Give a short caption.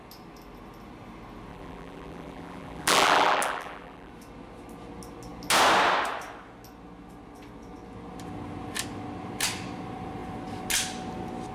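Single shots from a Beretta 87 Target .22 LR pistol on an indoor range.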